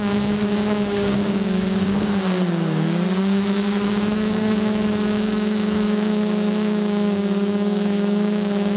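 F330 quadcopter's brushless motors and propellers humming steadily, heard from the camera mounted on the drone itself. The pitch sags briefly about three seconds in as the throttle eases, then climbs back and holds.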